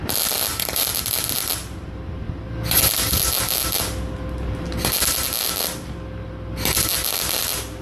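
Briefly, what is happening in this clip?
Stick (arc) welding.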